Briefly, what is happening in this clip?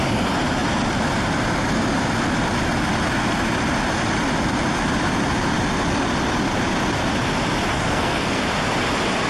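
Waterfall: a heavy, steady rush of falling water.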